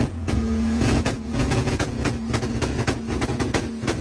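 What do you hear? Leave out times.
Car engine running loud and revving, with a string of sharp cracks throughout.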